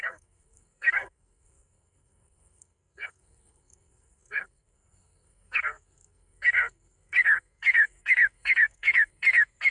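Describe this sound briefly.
Female grey francolin calling.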